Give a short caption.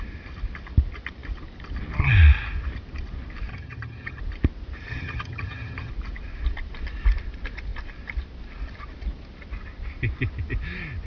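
Harnessed dog panting hard after a run, over a low rumbling noise on the microphone.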